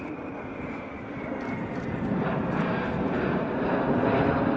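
Jet noise from a formation of BAE Hawk jet trainers passing in flight: a steady rush that grows louder about halfway through as the jets draw nearer, with a faint high whine falling in pitch in the first two seconds.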